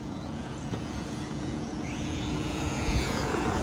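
Nitro-powered 1/8-scale RC buggies running on the track, with one high engine whine rising and falling in pitch in the second half as a buggy passes, growing louder toward the end.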